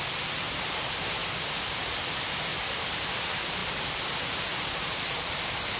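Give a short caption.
Loud, steady hissing roar from a refinery fire fed by a ruptured high-pressure crude pipe.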